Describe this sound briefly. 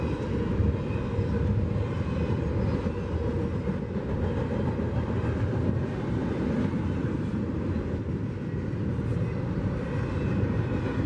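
Double-stack intermodal container train rolling past.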